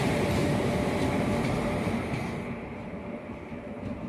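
Express train coaches running past close by on the adjacent track, a loud rush of wheels on rails that eases off about two and a half seconds in.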